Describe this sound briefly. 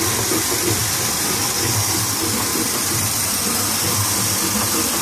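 Kluge EHD foil stamping and die-cutting press running: a steady mechanical hum over a strong high hiss, with a low rhythmic pulse as the press cycles.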